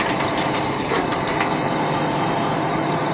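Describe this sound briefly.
Rollback tow truck running with its PTO engaged to drive the hydraulics: a steady mechanical drone with several held tones and occasional faint clicks.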